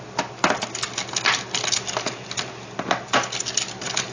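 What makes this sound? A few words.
screwdriver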